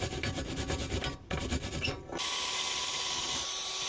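Wire brush scrubbing paint and rust off a steel motorcycle exhaust header pipe: quick, uneven scrubbing strokes at first, then, after a short pause about two seconds in, a steady even scraping.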